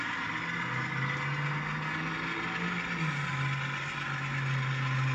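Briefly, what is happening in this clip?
ScaleTrains model of CSX diesel locomotive #3194 running on a layout with its sound system on.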